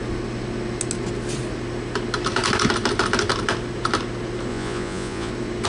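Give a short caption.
Typing on a computer keyboard.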